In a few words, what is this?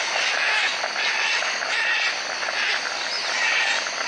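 cockatoo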